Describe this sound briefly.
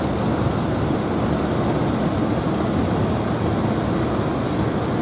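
Steady, unbroken noise of ocean surf breaking at the beach, mixed with wind.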